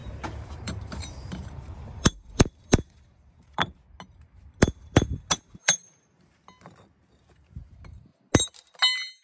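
Steel brick trowel and tools knocking against bricks: a series of sharp knocks and ringing metal clinks. Near the end comes the loudest knock and a short cluster of clinks, as a brick hammer and trowel are set down on a stack of bricks.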